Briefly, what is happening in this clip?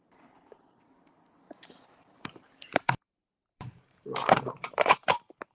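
Handling noise of a smartphone held close to its microphone: scattered knocks, clicks and scrapes.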